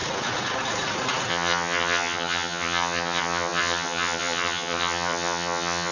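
Motorised sugarcane juice press running, its steel rollers and gears working on the canes fed into it, with a steady rattling clatter.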